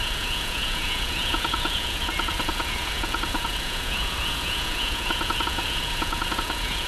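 Wild birds calling: a continuous series of short, high rising chirps, joined from about one and a half seconds in by groups of quick pulsed notes roughly once a second. Underneath is a steady low rumble.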